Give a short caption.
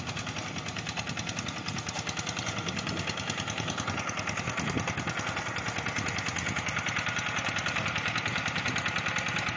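Kubota RD85 single-cylinder diesel engine of a two-wheel hand tractor running steadily under load while harrowing a flooded rice paddy, its rapid firing pulses even throughout.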